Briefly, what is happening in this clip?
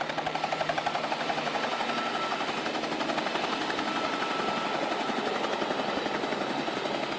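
Bell 47 piston-engined helicopter running, with a fast, even beat of main-rotor chop over the engine, as it lifts off and flies low past.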